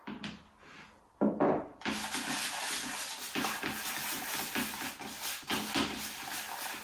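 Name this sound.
groundbait mixing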